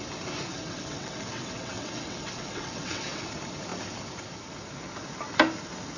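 Steady hiss of a steamer pot of boiling water, with a single sharp clink near the end as the steel plate knocks against the steamer.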